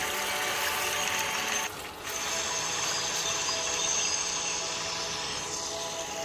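Chili-tomato fish sambal simmering and sizzling in a wok while a silicone spatula stirs through it, with a brief dip about two seconds in.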